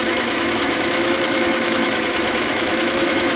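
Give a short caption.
Singer 319W zigzag sewing machine running steadily at speed, its motor humming as it stitches a cam-driven decorative pattern.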